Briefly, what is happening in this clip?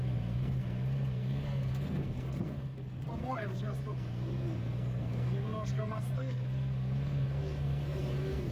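UAZ off-roader's engine running steadily under way, a loud low drone with two brief dips, as it drives along a wet, rutted dirt track.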